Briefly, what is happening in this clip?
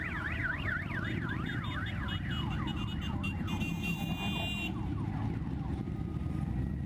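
A convoy of motorcycles riding past with a continuous engine rumble.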